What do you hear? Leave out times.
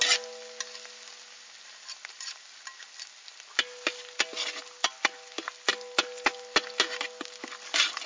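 Metal spatula scraping and knocking against a metal wok, each stroke ringing, while chili flakes and paste fry in oil.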